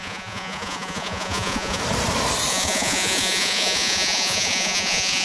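Road traffic on a wet road: a steady hiss of tyres with a low rumble that swells about one and a half to two and a half seconds in and then holds.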